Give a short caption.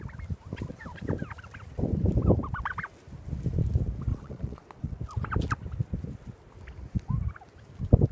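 A flock of heritage turkeys calling, many short high-pitched calls overlapping throughout.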